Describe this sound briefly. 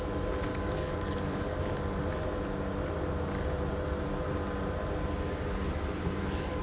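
City route bus's diesel engine running steadily at idle, with an even low hum and no revving.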